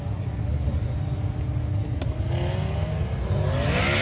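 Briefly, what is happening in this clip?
Race cars accelerating hard in a roll race, among them a single-turbo LS-powered VH Commodore. The engine notes rise again and again as they pull through the gears over a deep rumble.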